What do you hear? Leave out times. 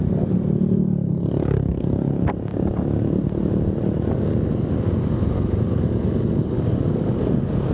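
Honda Vario 125 scooter's single-cylinder engine running on the move, its pitch rising and falling with speed, under a steady heavy rumble of wind on the microphone.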